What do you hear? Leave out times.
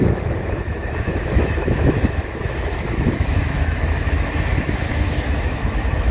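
Steady low drone of a Wightlink FastCat passenger catamaran's engines passing close.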